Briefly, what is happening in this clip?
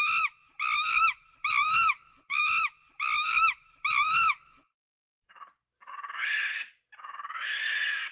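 Macaques calling: a quick run of seven short, arched, honk-like calls.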